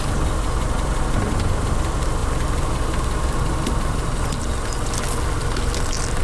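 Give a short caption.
A car tyre rolling over and crushing small objects on pavement: hard candy shells and plastic toys cracking and crunching, in a series of short clips.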